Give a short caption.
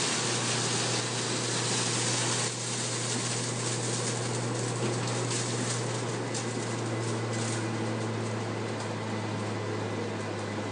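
Straw shredding machine running, its motor humming steadily under a rush of straw being torn up in the hopper.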